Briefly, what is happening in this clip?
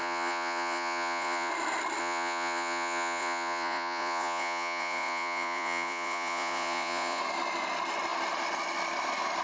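Simulated diesel truck engine sound from a Benedini TBS Mini RC sound module, played through a small portable speaker box.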